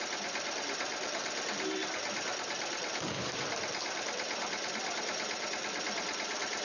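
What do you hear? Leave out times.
Fast, continuous drumming that rattles on without a break.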